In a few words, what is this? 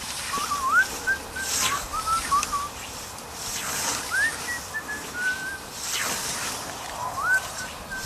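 scythe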